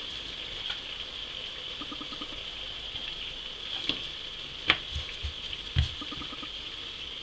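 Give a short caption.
A steady hiss, with a few sharp clicks and soft taps as dough rounds are brushed with oil from a bowl and stacked on a floured table.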